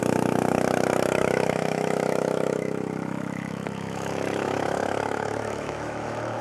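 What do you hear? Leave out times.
1960s road-racing motorcycle engines revving as machines pass through a corner one after another, the pitch dropping as riders shut off and rising again as they accelerate away. The sound breaks off and changes abruptly a few times.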